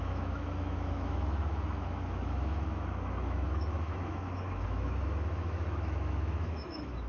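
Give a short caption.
Heavy diesel engine of earthmoving machinery running under load, its pitch wavering up and down.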